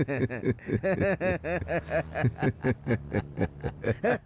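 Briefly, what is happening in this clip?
Two men laughing hard together.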